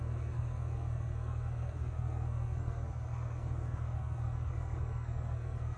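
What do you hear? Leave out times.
Steady low drone inside the cabin of a 1991 car with its engine running and the air conditioning on.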